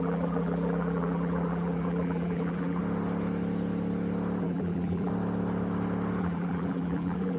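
2022 Yamaha MT-07's 689 cc CP2 parallel-twin, on a stock exhaust with a small mod, running under way at a steady cruising speed, its note creeping slightly higher, over wind rush on the helmet microphone.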